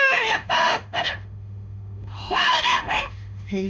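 Pet cockatoo talking in a harsh, screechy voice, squawking "Shoo, ya bastard!" at birds outside. Loud calls come at the start and again about two and a half seconds in, with short squawks between.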